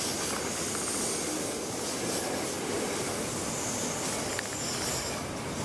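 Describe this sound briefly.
Freight train of steel-coil wagons rolling past, with a thin, high-pitched wheel squeal coming and going over the steady running noise.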